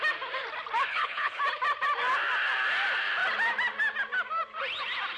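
A man giggling and snickering mischievously, a quick run of short, high-pitched laughs.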